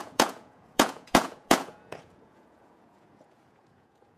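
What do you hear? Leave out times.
Handgun fired in rapid strings of about thirty sharp shots, many in quick pairs.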